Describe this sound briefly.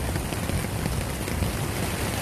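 Rain falling steadily on a tarp shelter: a dense, continuous patter of many drops striking the fabric.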